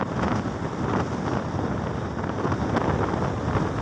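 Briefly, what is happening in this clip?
Wind buffeting the microphone of a camera riding on a moving vehicle at road speed, mixed with road and engine noise.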